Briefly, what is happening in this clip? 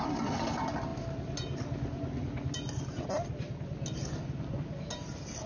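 Aluminium wok of cooking Malabar spinach being uncovered and stirred.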